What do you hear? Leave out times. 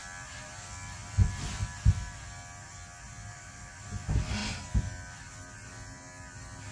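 Electric dog clippers switched on and running steadily while clipping an Airedale's coat, with a few sharp knocks along the way.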